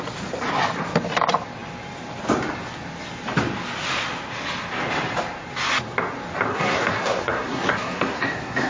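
A long knife cutting through stacked sandwiches on a wooden cutting board, with scattered knocks of the blade and the cut pieces against the board.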